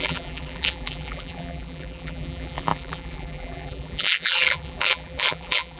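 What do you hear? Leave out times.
Metal spoon scraping and knocking against a clay mortar while sauce is emptied out: scattered light clicks.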